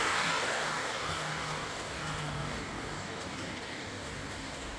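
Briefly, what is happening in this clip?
Model train running on a three-rail 027 layout: a steady rumble and clatter of wheels on track with a low motor hum.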